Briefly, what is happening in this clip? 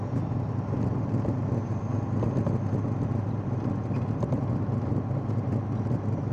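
Steady low rumble of engine and road noise heard from inside a moving vehicle.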